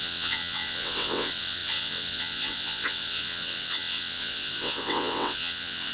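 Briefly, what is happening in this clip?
Eating at a table: chewing and gnawing on chicken feet, with frequent small clicks of chopsticks and bowls, over a steady high chorus of insects.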